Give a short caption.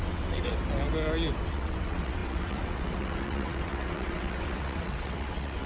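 Steady low rumble of vehicle and traffic noise.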